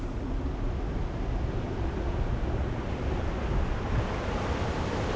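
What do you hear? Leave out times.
Steady rush of the river Gacka's flowing water, with a strong low rumble.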